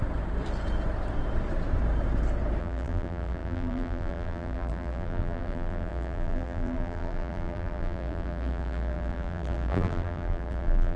Again no clapping in Berlin, seems people here don't establish it on a daily basis, and I also missed the bells today by 5 mins.
I wish the cars would be less.
Recorded again from my balcony, this time on a sound device recorder with Neumann KM 184 mics, on a cold, slightly windy, cloudless evening in times of Corona measures.